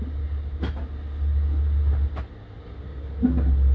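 A few light clicks of a pottery piece being picked up and handled, over a steady low rumble that swells and fades, with a brief murmur of a voice near the end.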